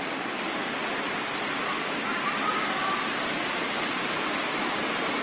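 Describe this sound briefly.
Steady rushing noise of outdoor ambience.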